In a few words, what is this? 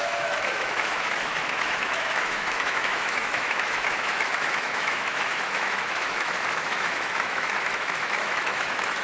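applause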